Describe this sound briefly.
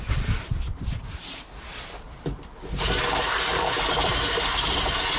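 Cordless drill boring bolt holes down through a van's plywood floor lining and steel floor. The motor runs at a steady whine in three long runs.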